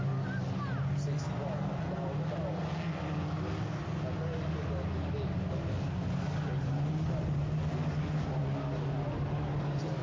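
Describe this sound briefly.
Engines of several vans racing on an oval track, running loud and steady throughout with pitch rising and falling as they rev through the laps.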